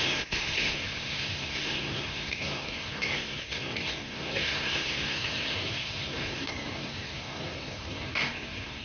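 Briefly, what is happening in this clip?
Dry fish, brinjal and green chillies sizzling in a hot pan while a spatula stirs them, clicking and scraping against the metal.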